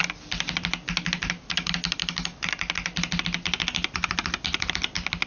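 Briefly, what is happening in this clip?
Asus ROG Azoth mechanical keyboard with factory-lubed ROG NX Red linear switches being typed on, a fast run of sharp keystroke clacks with a couple of short pauses.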